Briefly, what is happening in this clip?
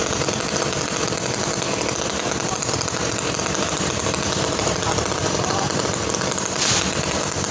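Chainsaw running steadily, cutting through the limbs of a mango tree.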